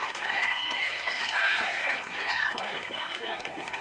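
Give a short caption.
Several people shouting and calling out at once at a baseball game, their voices overlapping so that no words stand out, with a few sharp clicks among them.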